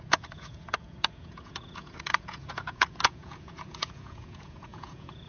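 Hard plastic clicks and knocks from a toy tanker truck's body parts as they are handled and pressed together. About a dozen sharp clicks come at an irregular pace, with the loudest near the start and between two and three and a half seconds in.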